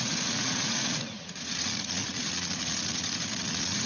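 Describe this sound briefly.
Modified pulling tractor's supercharged engines at full throttle under load on a pull.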